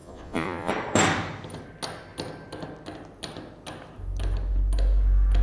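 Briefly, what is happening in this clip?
Light clicks and knocks of metal parts being handled as the nose-piece housing of a hydro-pneumatic insert installation tool is unscrewed by hand.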